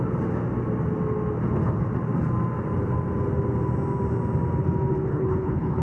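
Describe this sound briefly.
Light rail train running, heard from inside the passenger car: a steady rumble and rush with a motor whine that slowly falls in pitch.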